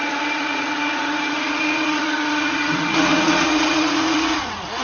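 Electric whisk running steadily with a motor whine, beating egg whites toward a fluffy, snow-like foam. About four and a half seconds in, the motor slows with a falling pitch, then speeds back up.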